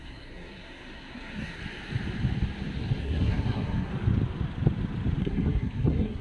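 Wind buffeting the microphone in irregular gusts, with a soft hiss that swells and fades in the first half.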